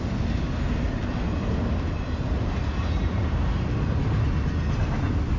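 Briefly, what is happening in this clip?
Intermodal freight train's double-stack container cars and trailer cars rolling past, with a steady rumble and clatter of wheels on the rails.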